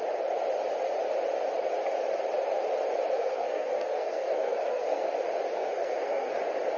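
Steady, even hiss of background noise on a nest webcam's audio feed, strongest in the mid range and unchanging throughout.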